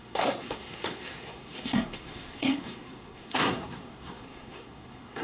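Dishes and a plastic food container handled on a stovetop: about five separate light knocks and clicks a second or so apart, the two loudest near the middle.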